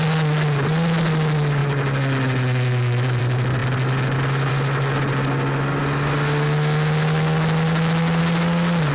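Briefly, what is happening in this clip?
A Honda NSF100's single-cylinder four-stroke engine runs hard under the rider. Its pitch climbs.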